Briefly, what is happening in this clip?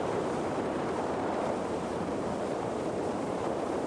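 Steady rush of wind buffeting the microphone and water noise from a boat running at speed.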